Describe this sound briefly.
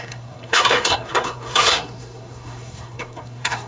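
Metal body and chrome wire pan support of a portable single-burner propane stove clattering as the stove is handled and turned over.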